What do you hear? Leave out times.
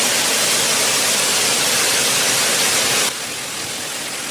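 Stream water rushing over a rocky cascade: a steady, hissing wash of white water.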